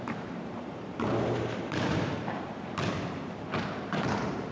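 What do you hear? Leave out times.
Basketball thudding on a hardwood gym floor, each hit echoing through the hall.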